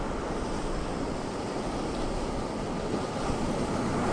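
Ocean surf washing onto a beach: a steady, surging rush of breaking waves.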